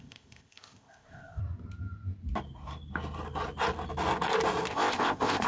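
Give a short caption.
Utility knife blade sawing through a thin plastic drink bottle.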